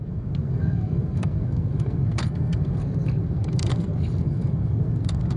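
Steady low rumble of a moving vehicle heard from inside, with a few small clicks and rattles scattered through it.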